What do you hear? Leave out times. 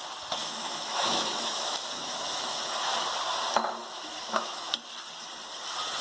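Raw chicken pieces going into hot oil and ginger-garlic paste in a metal kadai over a low flame, sizzling.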